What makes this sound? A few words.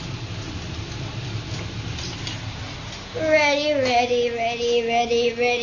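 child voice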